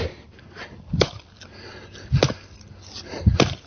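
Short-handled axe chopping into a crooked log laid on its side on a support log: three sharp strikes a little over a second apart, driving in from the side to split a piece that will not stand upright on the chopping block.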